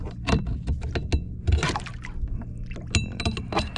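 Clicks and knocks of a fish stringer line and a redfish being handled against a kayak's hull, with a short high squeak about three seconds in.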